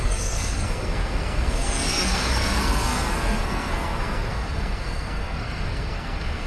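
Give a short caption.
City street traffic: a steady low rumble of passing vehicles.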